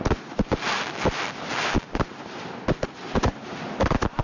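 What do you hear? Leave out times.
Fireworks going off: a rapid, irregular string of sharp bangs and pops.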